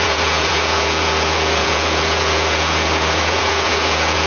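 Cessna 172P's four-cylinder Lycoming engine and propeller running steadily in the climb-out after takeoff: an even drone with a deep hum under a constant rush of air noise.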